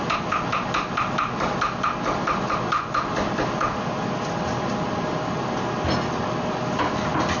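Large knife chopping a cucumber on a wooden cutting board: a quick, even run of about five cuts a second for roughly four seconds, then a few scattered knocks on the board.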